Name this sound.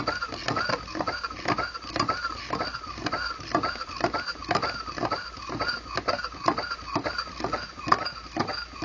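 Stirling engine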